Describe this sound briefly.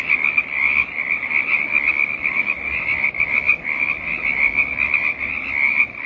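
A dense chorus of many frogs calling at once: a steady, high-pitched, pulsing din with no breaks.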